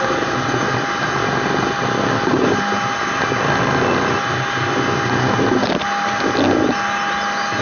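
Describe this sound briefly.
Hand sanding on a wooden knife handle: abrasive paper rubbed back and forth in uneven strokes, over a steady background hum.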